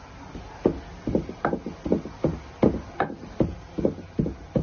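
Wooden pestle pounding dry, crumbly ingredients in a mortar: about eleven dull thuds, two or three a second, starting about a second in.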